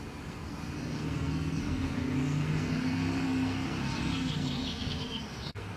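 Diesel engine of a MAN fire engine running as it rolls slowly closer, growing louder, with birds chirping over it. The sound drops out for an instant near the end.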